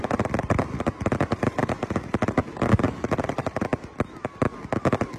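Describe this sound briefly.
Consumer fireworks grand finale: a dense, unbroken barrage of bangs and crackles as multi-shot cakes and shells go off in rapid succession.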